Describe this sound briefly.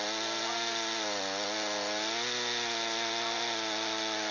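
Two-stroke chainsaw running at full throttle while cutting through a large log. The engine note holds steady, dipping in pitch briefly several times as the chain bites under load.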